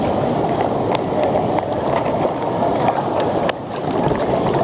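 Whirlpool hot tub water churning and bubbling from its jets, heard close at the water's surface as a dense, steady rush with faint splashy ticks; it dips briefly just after three and a half seconds in.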